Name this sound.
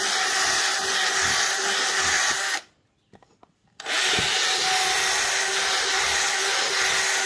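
drill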